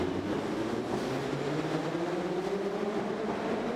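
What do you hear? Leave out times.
Moscow Metro 81-717/714 train pulling away from the platform.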